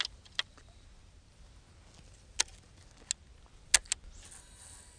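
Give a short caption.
Scattered sharp clicks and taps from a baitcasting rod and reel being handled.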